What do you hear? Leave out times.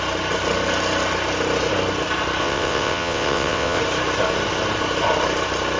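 CNC mill spindle running steadily while an end mill cuts into the copper heat spreader of an Intel Core 2 Duo processor, a continuous machining hum with the cutter grinding through metal.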